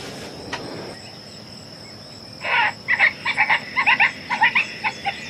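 Coyote pup distress call played from a game caller: a rapid string of short, high yelping cries, several a second, starting about halfway through.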